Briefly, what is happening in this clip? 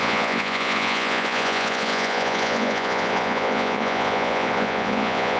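Model railway diesel locomotive running along the track: a steady mechanical running noise from its motor and wheels on the rails.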